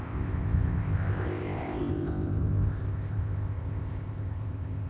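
Yamaha motor scooter being ridden along a road: engine running with wind noise on the microphone, swelling about a second in and easing off after about three seconds, with a brief falling whine near the two-second mark.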